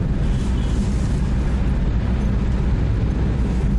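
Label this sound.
car interior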